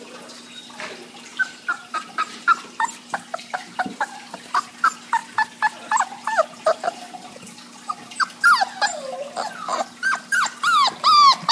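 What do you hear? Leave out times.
Three-week-old chocolate Chesador puppy (Chesapeake Bay retriever–Labrador cross) crying in quick short high yips and whimpers.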